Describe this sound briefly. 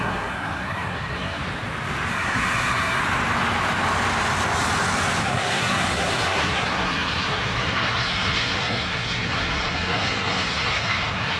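Airbus A320 airliner's IAE V2500 turbofan engines running as the jet rolls out along the runway after landing.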